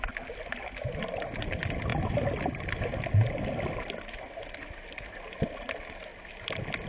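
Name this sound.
water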